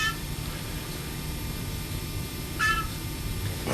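Young blue jay giving two short, high calls, one right at the start and one about three seconds in, each dipping slightly in pitch.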